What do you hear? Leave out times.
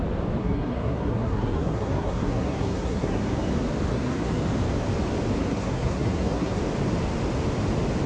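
Rushing white water of the Krimml falls and the fast mountain river below them.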